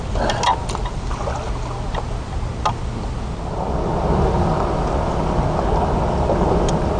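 A few sharp knocks and clicks of fish and gear being handled on an aluminium boat deck, then, from about halfway, a steady low rumble with a faint hum: a bass boat's electric trolling motor running.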